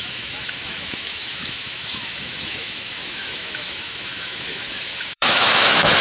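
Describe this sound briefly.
A Nautique wakeboard boat running along a canal.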